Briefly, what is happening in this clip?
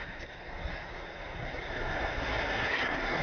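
Kyosho Blizzard SR RC snowcat driving through snow: its two brushed 540 electric motors and homemade metal gearboxes whine, the pitch rising and falling with the throttle.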